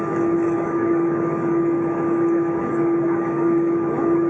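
Airbus A320 cabin noise while taxiing: a steady drone from the idling jet engines and the air conditioning, with a steady humming tone.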